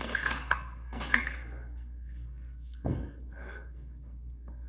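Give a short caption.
An egg tapped several times against the rim of a small stainless-steel measuring cup, with light metallic clicks.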